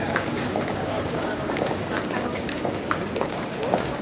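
Indistinct background murmur of voices with scattered footsteps and small clicks.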